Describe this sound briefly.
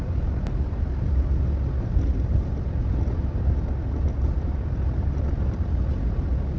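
Car driving at highway speed, heard inside the cabin: a steady low rumble of road and engine noise.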